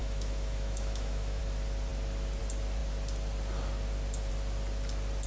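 Computer mouse button clicking lightly about ten times at irregular intervals as the airbrush tool is used, over a steady low electrical hum.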